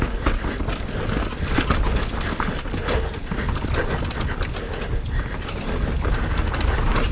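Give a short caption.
Mountain bike descending a rough dirt trail: wind rushing over the camera microphone, tyre rumble, and the rattle and clatter of the bike's chain and frame over bumps.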